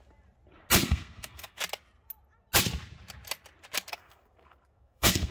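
Three rifle shots from a Christensen Arms Ridgeline Scout bolt-action rifle, each a sharp crack with a short echoing tail, the last near the end. Between shots come quicker, fainter metallic clicks of the bolt being cycled.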